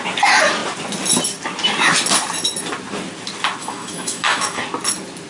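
A basset hound and another dog play-wrestling face to face: short bursts of dog noises and scuffling, coming at a few uneven moments.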